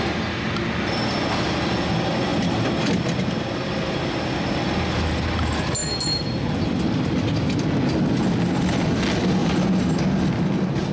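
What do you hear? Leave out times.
San Francisco cable car running on its rails: a steady rumble and rattle of the car on the track, pulled along by the cable that runs in the slot under the street.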